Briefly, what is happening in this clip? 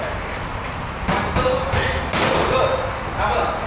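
Boxing gloves smacking focus mitts and a belly pad in a padwork drill: sharp hits in small clusters of two or three, about seven in all.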